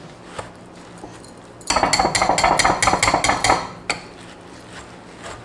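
Steel wire whisk clinking against a glass bowl as it beats semolina and melted butter. There are rapid clicks, about six a second, for about two seconds starting near the two-second mark, then a single click and a few faint taps.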